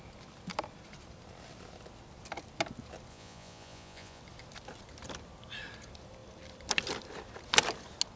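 Scattered short knocks and clicks from fishing line and a landed fish being handled in a kayak, loudest in a cluster near the end, over a steady low rumble.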